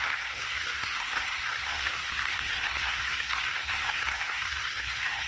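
Heavy rain falling, a steady, even hiss of rain.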